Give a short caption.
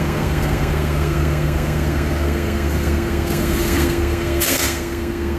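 Handling noise from a white mechanical keyboard being lifted and turned over: scattered light clicks and knocks of its plastic case.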